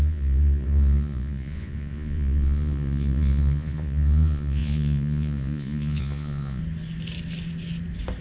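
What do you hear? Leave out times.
Fillet knife scraping and sliding along a countertop as it skins gafftopsail catfish fillets, in faint short strokes. Under it, an uneven low rumble and a steady hum, the loudest sounds.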